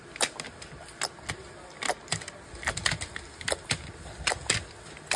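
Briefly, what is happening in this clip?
Quick, irregular clicking and clattering of small hard parts: nail polish brush caps and bottles being handled on the production line.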